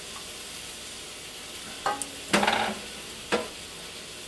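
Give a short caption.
A whisk stirring thick cheese sauce in an enameled cast-iron Dutch oven, with a handful of sudden clacks and scrapes against the pot.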